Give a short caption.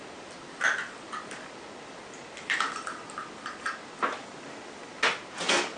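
Eggs cracked on the rim of a stoneware mixing bowl and broken into the cornmeal batter.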